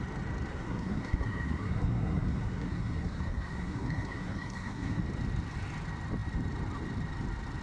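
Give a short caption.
A road vehicle driving along: a steady low rumble of engine, road and wind noise, with a thin steady high whine above it.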